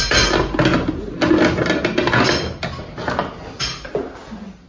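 Dishes and cutlery clattering and clinking on a table in a run of irregular knocks, dying away near the end.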